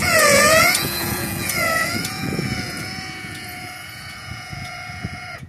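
Linear actuator motor whining as it raises a crossing gate arm. The pitch wavers and dips under the load at first, then holds steady while the sound slowly fades, and it stops suddenly near the end.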